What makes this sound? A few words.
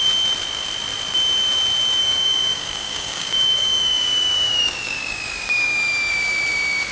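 intercom whine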